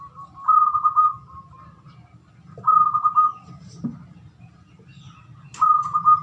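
Caged zebra dove (perkutut) cooing: three short trilled coos, about two to three seconds apart, over a faint low hum.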